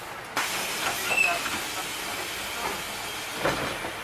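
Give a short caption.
Cabin noise inside a moving London double-decker bus.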